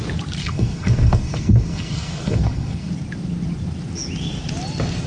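Handling noise of fishing from a kayak: scattered small knocks and rattles of rod, reel and paddle against the kayak, over a steady low hum. A short rushing burst comes right at the start, and a single dull thump about one and a half seconds in is the loudest sound.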